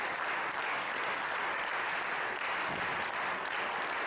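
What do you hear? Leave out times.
Large concert audience applauding: dense, steady clapping throughout.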